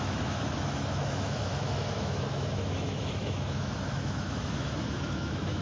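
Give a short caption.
Several BNSF diesel-electric locomotives passing close by under power: a loud, steady low diesel drone with the noise of the passing train over it.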